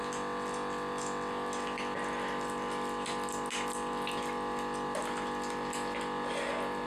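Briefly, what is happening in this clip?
Abyssinian kittens chewing and crunching raw chicken heads.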